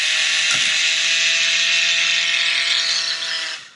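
Battery-operated Master Tools paint mixer running at its single speed, its small motor whining steadily as the paddle spins in a jar of water to clean off paint. It stops near the end.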